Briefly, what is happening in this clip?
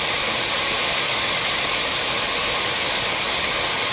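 Steady rushing hiss from riding behind the 1887 Lancashire & Yorkshire Railway Class 25 steam locomotive 52044, loud and even throughout.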